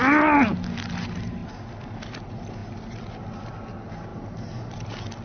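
A man's drawn-out, wavering cry with no words, lasting under a second at the start. After it, the low steady hum of the car's idling engine inside the cabin, with scattered small crackles from a paper burger wrapper being handled.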